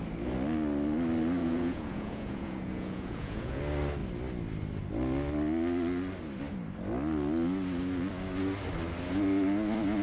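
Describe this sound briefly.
Dirt bike engine revving hard and shifting up, its pitch climbing and dropping several times, heard from the rider's helmet.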